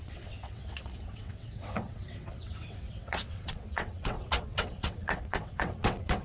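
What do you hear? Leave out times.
Stone pestle pounding salt and red chilies in a stone mortar.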